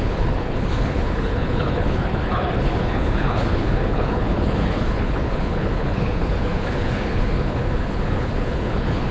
cologne, mediapark, cinedom, foyer
drehtür in foyer der kinoanlage, rolltreppenmechanik und lüftungen, stimmen in grosser halle, nachmittags
soundmap nrw:
projekt :resonanzen - social ambiences/ listen to the people - in & outdoor nearfield recordings